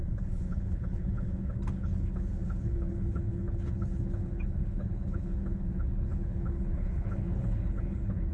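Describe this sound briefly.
Heavy truck's diesel engine idling, heard inside the cab as a steady low rumble.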